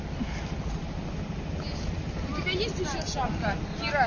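People's voices over a steady low outdoor rumble, the talking becoming clearer in the second half.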